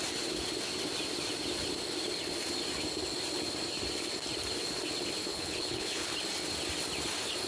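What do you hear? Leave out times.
Insects droning steadily.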